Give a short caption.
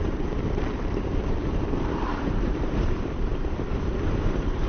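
Steady wind rush buffeting the microphone on a moving motorcycle, with the engine and road noise running underneath at cruising speed.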